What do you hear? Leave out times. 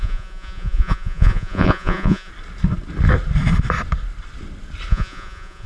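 Body-worn camera being jostled as its wearer moves.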